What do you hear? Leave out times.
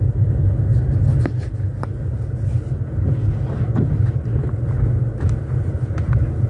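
A car driving slowly on a wet gravel road, heard from inside the cabin.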